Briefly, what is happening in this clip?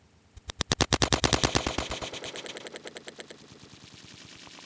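A shot from a lever-action mare's leg striking a water-filled plastic jug, heard at the target.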